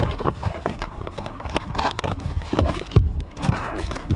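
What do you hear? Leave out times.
Swiss Army knife blade cutting and tearing through a large cardboard box: rough scraping and ripping of cardboard with irregular knocks and crackles.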